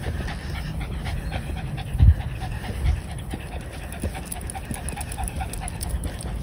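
A dog panting faintly, in quick even breaths of about four or five a second. Two dull low bumps sound about two and three seconds in.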